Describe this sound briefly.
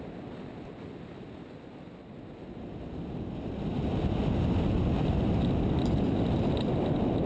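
Wind rushing over the microphone of a camera mounted on a hang glider in flight.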